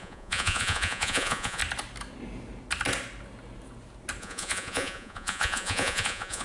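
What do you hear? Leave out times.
Typing on a computer keyboard: runs of quick keystrokes broken by short pauses.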